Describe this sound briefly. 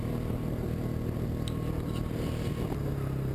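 ATV engine running steadily with tyres crunching on gravel, as one quad tows another on a rope.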